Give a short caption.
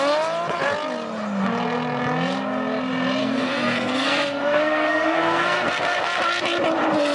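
Two drift cars, a BMW E36 coupe and a Nissan 350Z, sliding in tandem: engines revving high and falling off again and again as the throttle is worked through the slide, over the hiss and squeal of spinning tyres.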